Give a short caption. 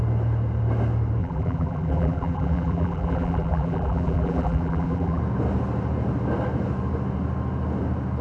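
ET122 diesel railcar running along the line: a steady diesel engine drone mixed with rail noise, its low engine note shifting a few times.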